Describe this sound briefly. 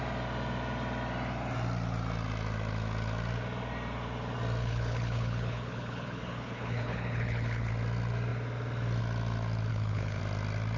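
Powertrac tractor's diesel engine running under heavy load as it hauls a brick-laden trolley up a dirt slope.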